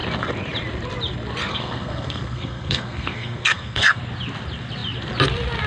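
Chickens clucking, with a few sharp clicks of a metal spatula striking the wok as rice noodles are stirred, the loudest about three and a half seconds in.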